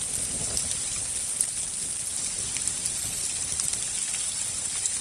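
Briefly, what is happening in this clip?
Rain falling steadily: a fine, even hiss with scattered drop ticks, growing slowly fainter.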